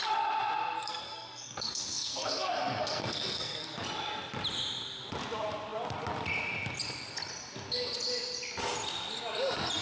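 Live basketball play in a gym: a basketball bouncing on the hardwood court as it is dribbled, sneakers squeaking, and players calling out, all echoing in the hall.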